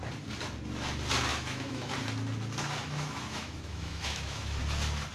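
Clear plastic wrapping on a large parcel crinkling and rustling in irregular bursts as the parcel is swung and shaken about.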